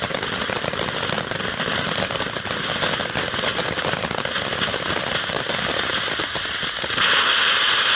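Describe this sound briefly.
Weco Ocean of Lights firework fountain spraying sparks.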